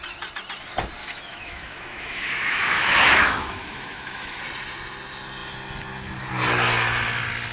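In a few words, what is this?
traffic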